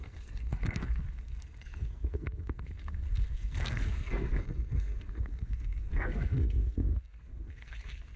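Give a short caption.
Choppy sea water splashing and sloshing against a waterproof action camera held at the surface beside a dive float, loud, with many sharp splashes over a heavy low rumble.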